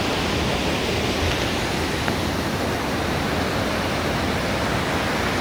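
Rushing water of river rapids in a rocky gorge: a steady, dense rush that cuts off suddenly near the end.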